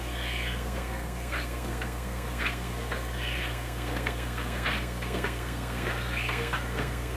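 A steady low electrical hum on an old home-video recording, with about half a dozen faint, short, soft hissy sounds scattered through it.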